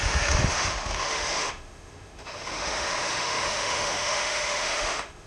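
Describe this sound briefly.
Electric fillet knife fitted with a Filletzall blade, running in two long bursts as it cuts through a sheepshead.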